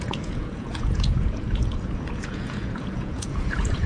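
Shallow seawater sloshing and lapping, with scattered small drips and splashes, over a low rumble that swells twice.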